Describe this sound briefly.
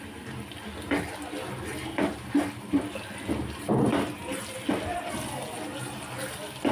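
Kitchen clatter: a series of clinks and knocks of a utensil against a cooking pot while spices go into frying onions.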